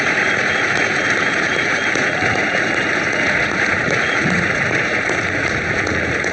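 Large crowd applauding steadily, a dense patter of clapping with a few sharp single claps standing out.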